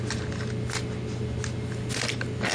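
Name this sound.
toy train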